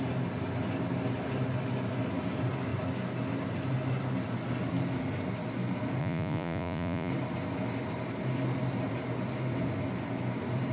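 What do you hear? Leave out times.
Metal lathe running steadily while machining a piston, its motor and gearing giving a constant mechanical hum.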